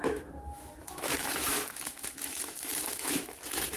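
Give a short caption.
Plastic packaging crinkling as hands pull a clear plastic bag off a black plastic courier mailer. A few light handling clicks come first.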